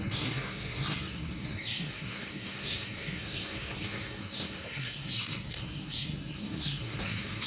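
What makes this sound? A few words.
bird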